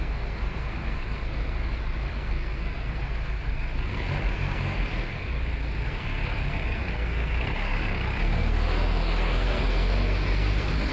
Sec., Zhongshan Rd., 宜蘭市民權里 - at the roadside
at the roadside, Traffic Sound
Sony PCM D50+ Soundman OKM II